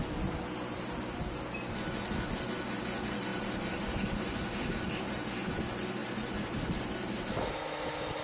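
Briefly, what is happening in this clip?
Laser cutter running as it cuts acrylic: a steady mechanical hum with fan noise and a faint motor whir from the moving head.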